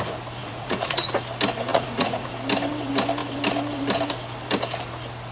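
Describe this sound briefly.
Irregular light clicks and taps at a domestic sewing machine as jersey fabric is handled and set under the needle, over a steady low hum.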